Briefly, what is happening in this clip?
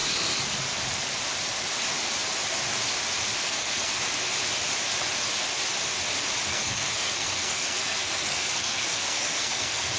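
Heavy rain pouring steadily, drops splashing into puddles on a concrete yard.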